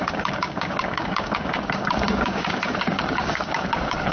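Wooden chopsticks rapidly beating a raw egg in a small bowl. They click against the bowl's side about six times a second, each tap with a short ring.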